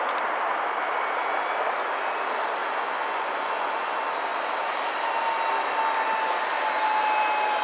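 Electric motor and propeller of a radio-controlled HobbyKing Pietenpol Air Camper model plane whining in flight, louder and dropping slightly in pitch near the end as it passes, over a steady hiss.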